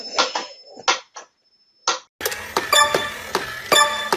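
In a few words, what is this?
metronome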